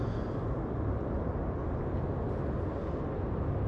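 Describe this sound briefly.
Steady low rumbling outdoor noise with no distinct events, with faint ticks now and then.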